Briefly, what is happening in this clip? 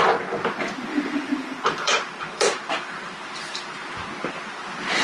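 Clicks, taps and knocks of an air rifle and small hand tools being handled on a workbench.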